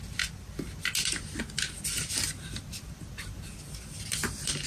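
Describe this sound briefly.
Hands handling a toy and its packaging: scattered light clicks and short scrapes.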